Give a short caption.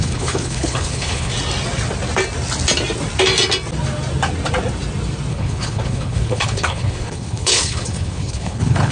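Okonomiyaki batter sizzling in small frying pans over gas burners, with scattered sharp clicks and scrapes of a metal utensil against the pans.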